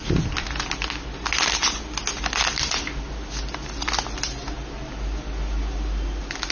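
Plastic pouch of Nestlé Everyday milk powder crinkling as it is picked up and turned over in the hand, in scattered clusters of crackle, with a soft knock near the start.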